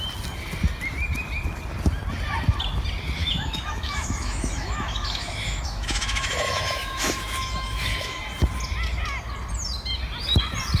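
A football being kicked on grass: a few dull thuds, the loudest about ten and a half seconds in, over a steady low rumble of wind on the phone's microphone.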